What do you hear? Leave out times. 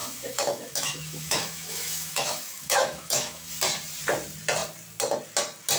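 Shrimp, garlic and ginger sizzling in a hot metal wok while a slotted metal spatula stirs them, scraping and knocking against the pan.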